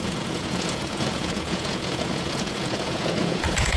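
A fast run of computer keyboard typing, a quick string of key clicks starting about three and a half seconds in. Before it there is only a faint steady hiss of rain.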